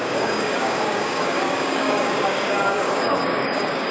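Steady, loud machine noise with a thin high whine, with people's voices mixed in.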